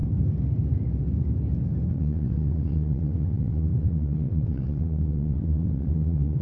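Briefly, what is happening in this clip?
Airbus A350 cabin noise during the climb after takeoff: the Rolls-Royce Trent XWB engines and the air rushing past the fuselage make a loud, steady, deep rumble with a faint hum above it.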